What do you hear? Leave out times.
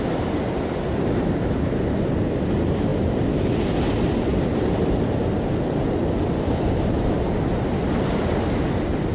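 Ocean surf breaking and washing up a sand-and-pebble beach.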